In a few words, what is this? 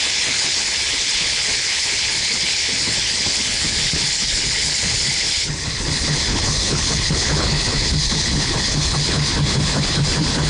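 steam locomotive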